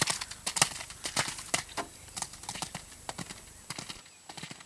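Hoofbeats of a horse cantering on a wet sand arena: a rolling run of dull thuds that turns faint about four seconds in.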